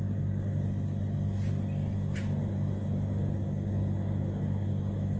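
A steady low hum with a faint regular pulsing under a soft hiss, and two faint clicks partway through.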